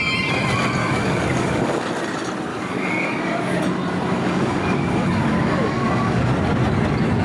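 Suspended roller coaster train running along its overhead track, with riders' high wavering screams near the start and a steady rumble from the train as it passes about midway.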